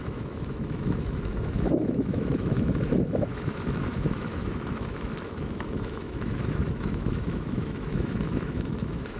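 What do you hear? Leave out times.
Wind buffeting the microphone, with a low, steady rumble from an electric unicycle rolling over a gravel path, and a few brief gusts.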